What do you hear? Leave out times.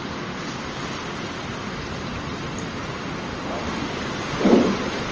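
Steady heavy rain, an even hiss.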